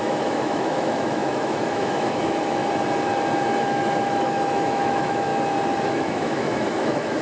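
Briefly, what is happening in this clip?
Hankyu Kyoto Line electric train running steadily at speed, heard from inside the leading car: a continuous rumble of wheels on rail with a steady whine that fades and comes back.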